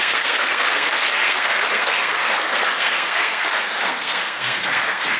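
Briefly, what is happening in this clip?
Audience applauding.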